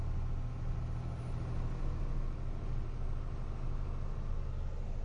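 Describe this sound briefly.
Truck engine running steadily under load on a steep uphill climb, a continuous low drone with a deep, even hum.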